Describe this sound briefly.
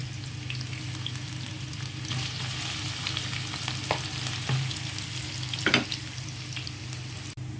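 Chopped onions frying in hot oil in a non-stick pan.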